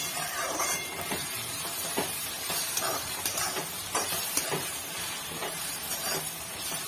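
Chopped onions and mint frying in oil in a metal kadhai, sizzling steadily, while a metal spoon stirs them and scrapes against the pan with irregular clicks.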